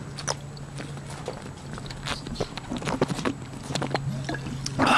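A man gulping peach Nehi soda from a bottle: a run of small wet swallowing clicks, then a louder rush of breath about five seconds in as he comes off the bottle.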